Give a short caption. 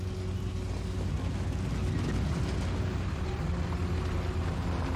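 GMC cab-over box truck driving slowly right over the camera.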